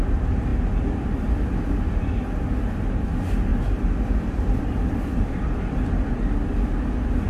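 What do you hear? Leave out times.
SEPTA Market–Frankford Line El train running along elevated track, heard from inside the car as a steady, heavy rumble of wheels on rails.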